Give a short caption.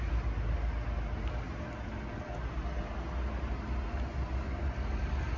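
Steady low outdoor rumble of traffic and wind on the microphone.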